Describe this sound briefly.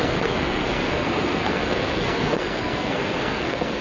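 Outdoor ambience.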